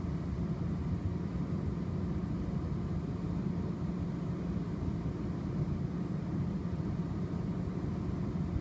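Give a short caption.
Muni Metro J Church light-rail car running, heard from inside the car: a steady rumble with a low hum that holds even throughout.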